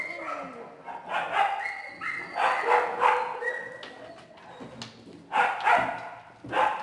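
Several small dogs barking and yipping in repeated bursts, with some high whining in between.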